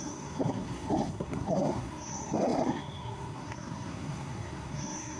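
Monkey giving four short, low calls about half a second to a second apart, the last the loudest. Thin high bird calls, each falling slightly, sound now and then in the background.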